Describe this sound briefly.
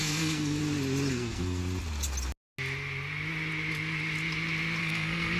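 A Can-Am Maverick side-by-side's engine is held at high revs while its spinning tyres throw loose sand, making a rushing hiss that swells and fades.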